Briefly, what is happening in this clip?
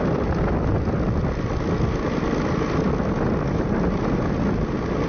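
A vehicle driving along a road: steady engine and road noise that runs on without a break.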